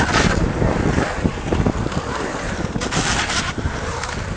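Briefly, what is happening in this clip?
Skateboard riding in a skatepark: urethane wheels rolling on concrete with a steady rumble that swells and fades as the skater carves, broken by sharp clacks and scrapes of trucks and deck on the coping.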